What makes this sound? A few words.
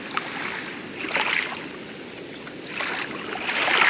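waves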